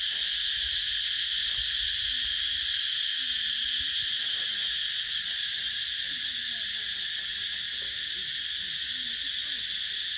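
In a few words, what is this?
insects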